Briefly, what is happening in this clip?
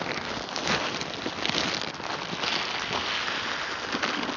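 A crinkling plastic bag of mixed birdseed, with seeds rattling and pattering as a hand digs in and scoops up a handful close to the microphone.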